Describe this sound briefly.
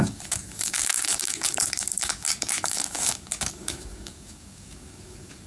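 A 2019-20 O-Pee-Chee hockey card pack's wrapper being torn open and crinkled.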